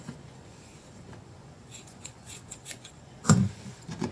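Small scissors snipping through thick macramé cord, a few short sharp snips about two seconds in. A louder knock follows about three and a half seconds in.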